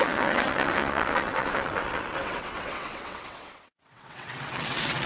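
Large steam locomotive hauling a freight train: a dense noise of exhaust and wheels on rails. It fades away and breaks off to silence for a moment just under four seconds in, then rises again.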